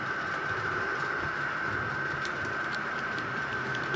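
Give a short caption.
S scale model trains rolling on track, with a steady high-pitched whine from the running gear, a low hum, and light clicking of wheels over rail joints.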